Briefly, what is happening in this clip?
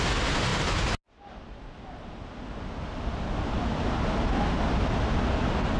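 Waterfall's rushing water, a steady dense roar.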